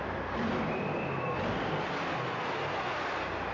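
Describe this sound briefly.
American cab-over semi truck's diesel engine running loud under power, echoing in a concrete tunnel, with a thin high whistle that rises and falls over the engine noise.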